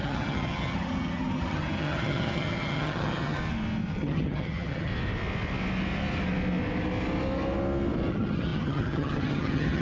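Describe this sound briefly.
Yamaha YZF-R1's inline-four engine at racing speed, revs climbing hard and dropping again several times as it accelerates and slows through corners, over steady loud wind rush.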